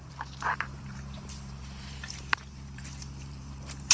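Steady low drone of an engine running, with a few sharp clicks on top.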